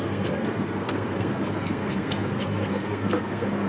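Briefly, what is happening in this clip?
Close-miked hand-eating sounds: irregular small clicks and smacks from chewing and from fingers mixing rice and curry on a brass plate, over a steady low hum.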